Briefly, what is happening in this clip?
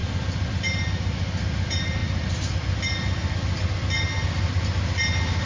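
Amtrak GE P42DC diesel locomotive rolling slowly into the station.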